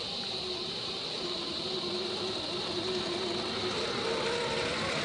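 Whine of a 1/10-scale RC rock crawler's 35-turn brushed electric motor and gear drive as it crawls over the trail. The pitch wavers with the throttle and climbs in the last couple of seconds as the truck comes close, over a steady high buzz.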